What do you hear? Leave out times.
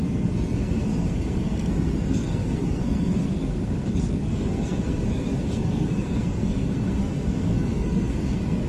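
Steady low rumble of an airliner's cabin noise, engines and rushing airflow heard from inside the cabin, as the plane descends toward landing.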